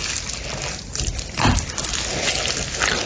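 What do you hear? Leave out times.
A spoon stirring and mashing roasted eggplant with yogurt and tahini in a ceramic bowl, with sharp clicks of the spoon against the bowl scattered throughout.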